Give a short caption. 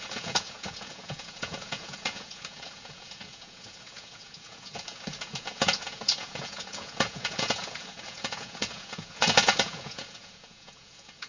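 European hedgehog moving about in dry straw bedding: irregular rustling and crackling of the straw, in louder clusters with quieter stretches between.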